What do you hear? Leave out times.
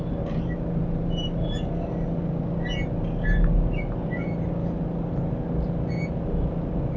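Steady drone of city traffic.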